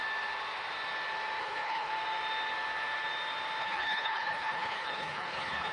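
Model train running past on its track: a steady rolling noise of many freight cars' wheels, with a steady high whine on top.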